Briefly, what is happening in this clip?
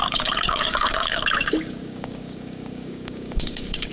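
A brass flip-top petrol lighter clinks open with a metallic ring.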